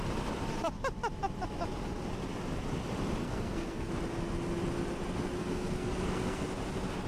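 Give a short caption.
Kawasaki Z900's inline-four engine with an aftermarket performance exhaust, running hard at high road speed under heavy wind rush on the microphone. The engine note holds steady and climbs slowly.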